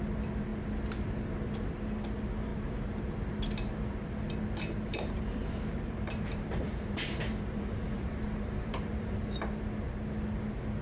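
Scattered light metallic clicks and taps as a cam chain and camshaft sprocket are shifted and seated in a Honda CRF250R cylinder head while the cam timing is set, over a steady low hum. The sharpest clicks come around the middle.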